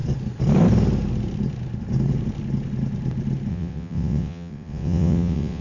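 A motor vehicle engine running, revving up about half a second in and again near the end, then cutting off suddenly.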